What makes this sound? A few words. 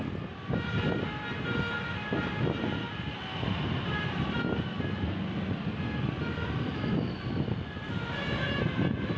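bus horn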